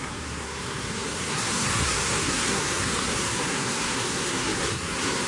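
Violent thunderstorm winds rushing in a steady, loud roar of noise that builds about a second in and then holds.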